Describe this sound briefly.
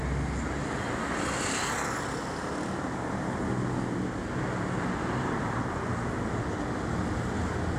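Steady road traffic: engines running with vehicles passing, several louder pass-bys standing out now and then.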